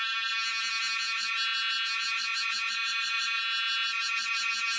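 Cicada singing: a loud, continuous high-pitched buzz with a rapid, even pulsing.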